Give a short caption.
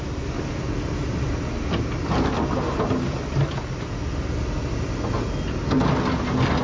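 Takeuchi excavator's diesel engine running under load as its bucket digs into mud and riprap.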